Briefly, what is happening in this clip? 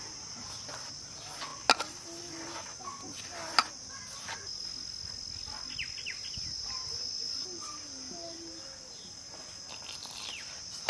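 Flour and oil being mixed and kneaded into puri dough by hand in an aluminium bowl.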